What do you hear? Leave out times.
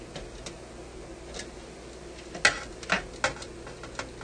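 Small clicks and scrapes from handling a capacitor and working its wire leads onto the terminal lugs of a tube socket in a metal radio chassis.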